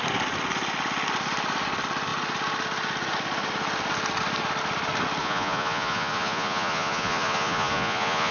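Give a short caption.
Small petrol engine of a concrete power trowel running steadily at constant speed.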